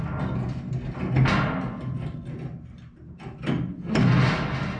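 Steel dump cart's tongue being handled and lined up with a riding mower's hitch: metal scraping and sliding with knocks, the loudest scrape about four seconds in.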